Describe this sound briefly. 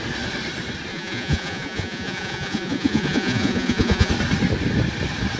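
Electric-hauled Intercity passenger train running through a station at speed.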